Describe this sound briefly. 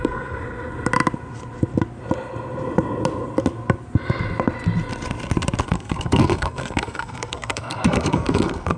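Breath blown through a corrugated plastic pop tube held to the mouth and bent in the hands. Scattered sharp clicks come first.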